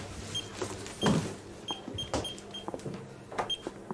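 Card payment terminal beeping at each key press as the card is run again and the PIN keyed in: short, high beeps among sharp taps and clicks, with a louder thump about a second in.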